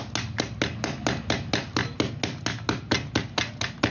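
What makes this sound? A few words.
hammer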